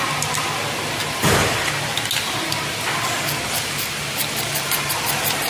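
Hand work in a car's engine bay: a single loud knock about a second in and a few light clicks, over a low steady hum.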